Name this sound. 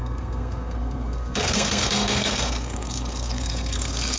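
frying oil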